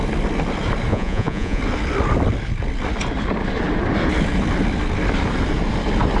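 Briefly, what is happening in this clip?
Riding noise of a Specialized Turbo Levo e-mountain bike on a dirt trail: tyres rolling over the ground, the bike rattling, and wind rumbling on the microphone.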